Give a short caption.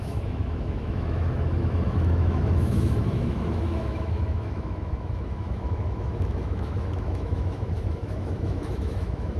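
Freight train passing close below.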